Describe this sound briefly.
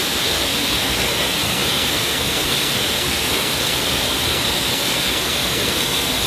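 Waterfall: a steady, even rush of falling water that does not change in level.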